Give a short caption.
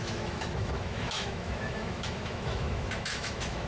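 KiHa 11 diesel railcar running along the track, heard from the cab: a steady low rumble of engine and wheels on rail.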